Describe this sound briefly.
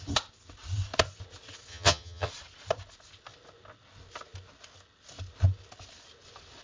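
Plastic snap clips of an Acer Aspire notebook's case clicking into place as its edges are pressed shut, a run of irregular sharp clicks and small handling knocks.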